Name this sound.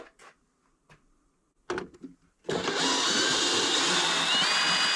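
cordless drill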